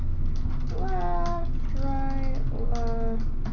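Scattered light clicks of a computer keyboard as an online randomizer is run, with a man's short spoken exclamations in the middle.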